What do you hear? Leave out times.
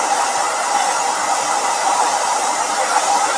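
Handheld hair dryer running steadily on a canvas to dry wet black paint.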